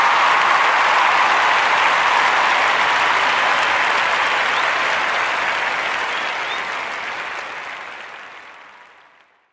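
A dense chorus of many frogs calling together from a muddy puddle, a steady massed chatter that fades out over the last few seconds.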